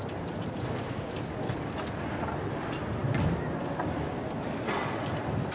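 Tecball foosball table in play: rapid clicks and clacks of the plastic players striking the ball and of the metal rods rattling as they are shifted and spun, a few sharper knocks about four and a half and five and a half seconds in, over a steady din of the hall.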